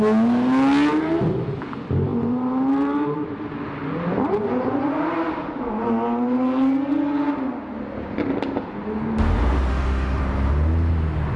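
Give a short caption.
Sports car engines revving.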